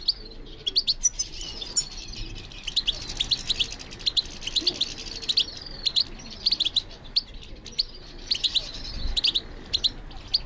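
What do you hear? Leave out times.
European goldfinch singing: a fast, unbroken run of short high chirps and twittering trills.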